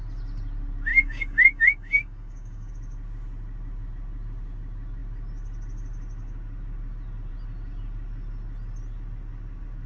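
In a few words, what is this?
vehicle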